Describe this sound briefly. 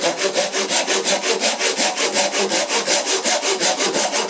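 Japanese handsaw cutting across the grain to set the shoulder of a tenon, with quick, even strokes.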